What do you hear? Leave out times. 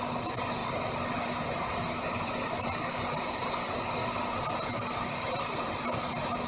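Electric heat gun running steadily: a continuous rush of blown air with a steady low motor hum under it.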